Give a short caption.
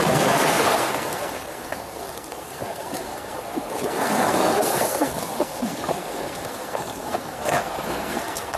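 Shallow seawater splashing and sloshing in irregular rushes.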